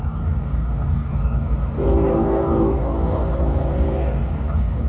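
Train horn sounding one long, steady blast in the distance, a chord of several tones lasting about two and a half seconds, starting about two seconds in. A low rumble runs underneath.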